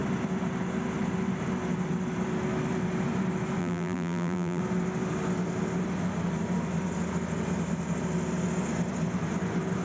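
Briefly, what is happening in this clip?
Tata Hitachi crawler excavator's diesel engine running steadily under work, a constant low drone with a steady hum above it.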